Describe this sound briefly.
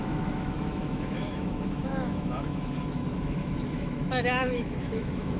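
Steady road and engine noise inside a car cabin at highway speed.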